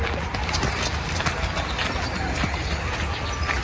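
Footsteps crunching on a gravel path, a run of short irregular steps, over a low rumble of wind on the microphone.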